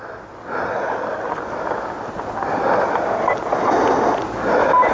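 Outdoor background noise fading in and building to a steady rushing hiss, with a few faint clicks.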